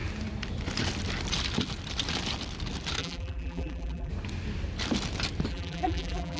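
Clear plastic bags crinkling and rustling as bagged die-cast toy cars are handled, with a couple of sharp knocks.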